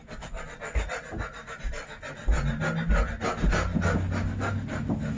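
Rustling and soft thumps of a person getting up off a bed and moving about a small room, with a low steady hum setting in about halfway through.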